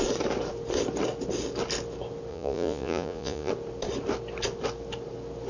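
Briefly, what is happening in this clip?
A person eating cold doenjang mulhoe.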